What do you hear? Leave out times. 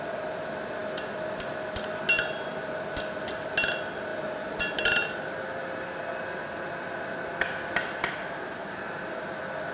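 Hand hammer striking a steel workpiece held in tongs on an anvil while forging a chisel, with sharp ringing metallic blows. A couple of separate blows come first.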